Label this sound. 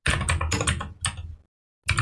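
computer keyboard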